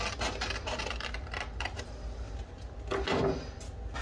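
Scissors cutting through a manila file folder: a run of small, quick snipping clicks, then two louder rustles of the stiff folder being handled near the end.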